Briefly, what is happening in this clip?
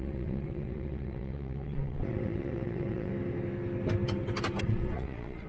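Tractor engine running steadily, heard from inside the cab.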